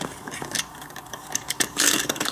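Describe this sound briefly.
Plastic hand-crank winch on a Matchbox toy playset being turned, reeling up its string with a clicking ratchet.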